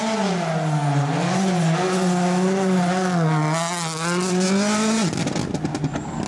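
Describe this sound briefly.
WRC Rally1 cars with turbocharged 1.6-litre four-cylinder hybrid engines, driving a tarmac stage one after another.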